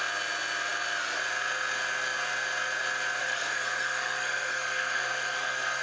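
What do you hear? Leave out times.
The on-board sound of a small radio-controlled boat.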